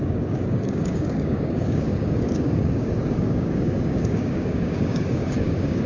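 Steady low rumble of surf and wind at the shoreline, with a few faint small clicks.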